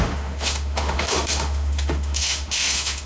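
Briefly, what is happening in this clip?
A sleeper sofa being tipped up on end by hand.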